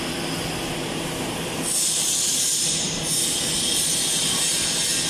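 CNC router running its automatic tool-length measurement, with the Z axis slowly lowering the spindle toward the tool setter. The steady machine noise is joined by a louder steady hiss about one and a half seconds in.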